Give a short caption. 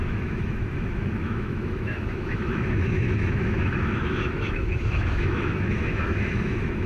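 Airflow buffeting the microphone of a paraglider in flight.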